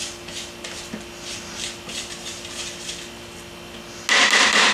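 A spatula scraping garlic paste down the sides of a food processor bowl in soft, faint strokes, then about four sharp knocks in quick succession near the end as the spatula is rapped against the bowl.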